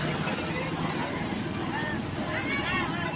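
Street noise: a motor engine running steadily close by and stopping near the end, under people talking.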